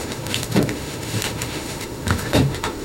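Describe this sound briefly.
Sparse, quiet clicks and taps of hands working at a desk.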